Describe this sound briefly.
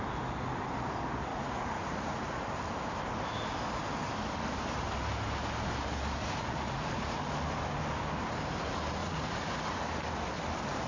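Steady city street traffic noise: cars running past on a busy road.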